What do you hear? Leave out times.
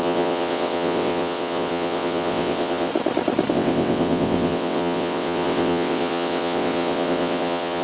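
Fiber laser engraving a steel sledgehammer head: a steady, rapid buzzing crackle as the beam works the metal.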